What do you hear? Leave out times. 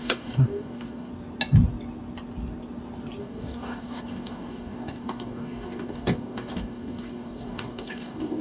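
Two people eating chicken in sour broth with their hands: wet chewing, lip smacks and finger-sucking, heard as scattered short clicks over a steady low hum.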